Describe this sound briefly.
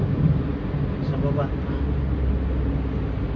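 Steady low road and engine rumble heard from inside a moving vehicle in slow city traffic.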